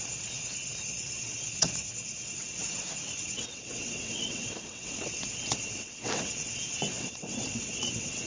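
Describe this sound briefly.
Evening chorus of crickets and other insects: a steady high chirring throughout.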